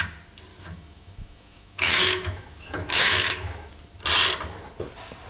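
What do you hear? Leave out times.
A two-jaw bearing puller being worked on a centrifugal pump shaft clamped in a vise, drawing a ball bearing off the shaft: short bursts of metallic clicking and scraping.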